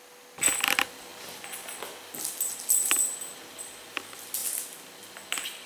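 A kitten playing with a small plastic toy on a hard floor: irregular clicks, taps and light rattles, with a louder cluster of clicks about half a second in.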